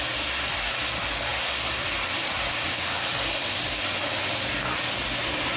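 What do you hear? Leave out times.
Pieces of wild hog sizzling steadily in hot oil and caramelized brown sugar in a metal pot, with a metal ladle stirring and turning them.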